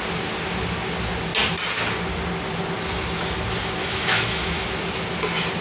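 A metal utensil clinking and scraping against a frying pan as pasta is tossed in its sauce: a cluster of sharp clinks about one and a half seconds in, then a few lighter ones, over a steady low hum.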